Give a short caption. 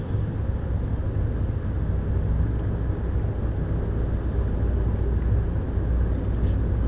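Steady rumble of a moving Amtrak Superliner passenger car heard from inside the cabin: wheels and running gear on the rails.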